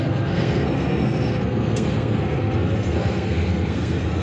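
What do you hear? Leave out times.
A public bus's engine and road noise heard from inside the cabin as the bus drives along, a steady low drone with a rumble under it.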